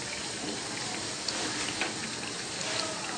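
Crispy chicken patties frying in a pan of hot oil: a steady sizzle with scattered small crackles.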